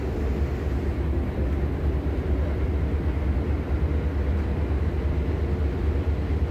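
Steady low drone of a passenger ferry's engines while under way.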